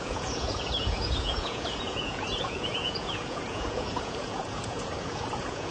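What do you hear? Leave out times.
Outdoor ambience.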